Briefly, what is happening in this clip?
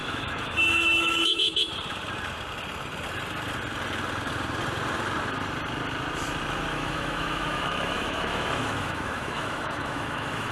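Steady city traffic and engine noise heard from a moving motorcycle.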